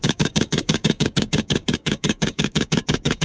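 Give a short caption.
Hand-pressed plunger garlic chopper pumped rapidly.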